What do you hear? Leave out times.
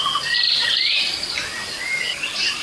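A mixed chorus of many different forest bird species calling over one another: repeated short trilled notes, chirps and whistles.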